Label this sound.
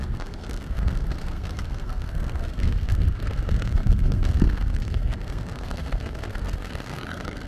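rain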